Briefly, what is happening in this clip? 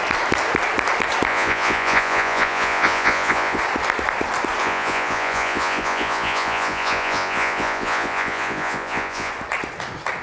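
Congregation applauding.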